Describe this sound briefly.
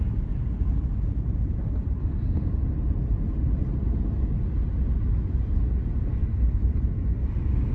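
Steady low rumble of tyres and engine inside the cabin of a moving car.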